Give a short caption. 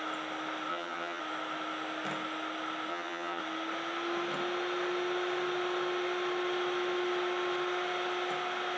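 Electric hand mixer running steadily, its twin steel beaters whisking eggs to a froth in a glass bowl.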